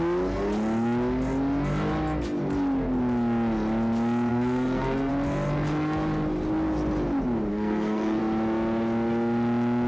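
Porsche Cayenne S E-Hybrid's V6 with a catless downpipe and valvetronic catback exhaust, heard from inside the cabin while accelerating. The engine note climbs, eases, climbs again, then drops sharply at an upshift about seven and a half seconds in and holds a steady drone.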